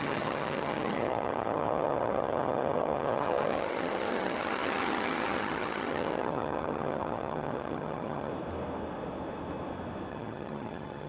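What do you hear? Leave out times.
Electric tram running along its track, a steady running noise with road traffic around it.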